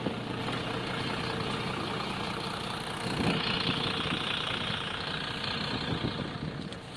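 Mercedes-Benz Citaro city bus engine running steadily at a bus stop, growing louder about three and a half seconds in as the bus pulls away, then fading.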